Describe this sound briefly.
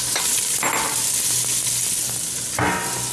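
Sliced onions sizzling as they fry in hot oil with whole spices in a steel pot.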